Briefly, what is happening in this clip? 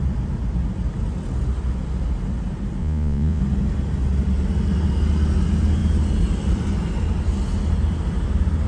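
Steady low rumble of a car driving through city traffic: engine and tyre noise that swells slightly now and then with speed.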